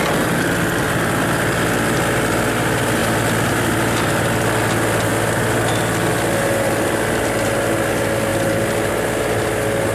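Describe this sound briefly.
Small Kubota diesel tractor engine running steadily while it drives a rotary tiller through the soil, its note shifting to a new pitch a few times.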